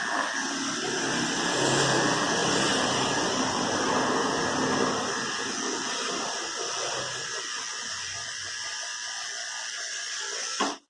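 Electric pet grooming clippers running steadily as they cut a cocker spaniel's coat, then switched off with a click near the end.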